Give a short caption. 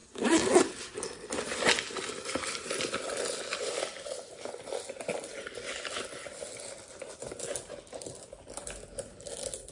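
Close-up handling of slime materials: a plastic container is handled and pearl beads are tipped onto a tray of glossy slime covered in sequins, giving rustling and small clicks.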